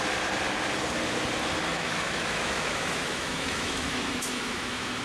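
Steady traffic noise with a low engine hum. One sharp click comes about four seconds in.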